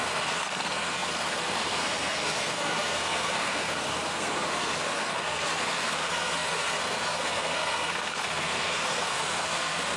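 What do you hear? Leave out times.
Super Puma helicopter running on the ground with its main rotor turning but not lifting off: a steady turbine whine and rotor noise that holds level throughout.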